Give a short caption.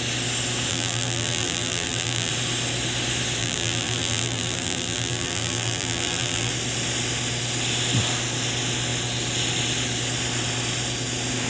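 TIG (GTAW) welding arc burning steadily on stainless steel pipe during the cap pass: an even hiss over a steady low hum, with no break for the whole pass.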